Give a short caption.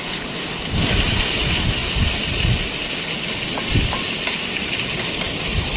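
Onion, capsicum and fish in curry paste sizzling in a pot on a portable gas camp stove: a steady frying hiss, with short knocks as a spatula stirs the pot now and then.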